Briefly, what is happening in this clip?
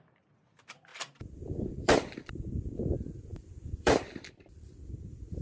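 Bolt-action rifle fire.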